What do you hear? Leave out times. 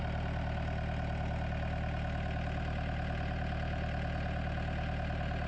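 2005 Komatsu D21A-8 bulldozer's diesel engine idling steadily, heard close up at the open engine bay.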